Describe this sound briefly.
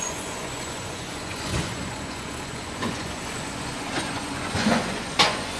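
Garbage truck's engine running as the truck drives along the street.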